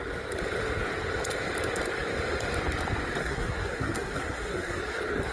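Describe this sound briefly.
Meepo Mini 2 electric skateboard with Cloud Wheels rolling over an asphalt path: a steady rumble of the wheels with scattered small ticks from grit, and wind on the phone's microphone.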